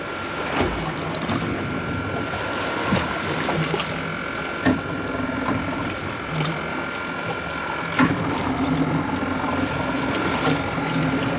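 Twin Yamaha 200 hp outboards idling with a steady hum and whine, their low note coming and going as they shift in and out of gear to hold the boat on the spot. A few sharp clicks and knocks stand out over the engines.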